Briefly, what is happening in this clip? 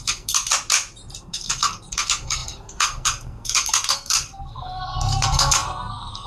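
Sharp metal clicks and clacks of a 1911 pistol's slide, frame and small parts being handled and fitted together by hand: a quick, irregular run of clicks.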